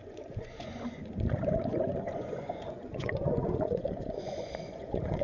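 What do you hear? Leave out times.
Scuba breathing heard underwater.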